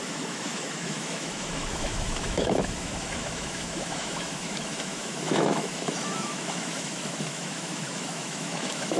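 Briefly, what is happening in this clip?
Steady rushing outdoor noise, with three short knocks from fishing tackle being handled.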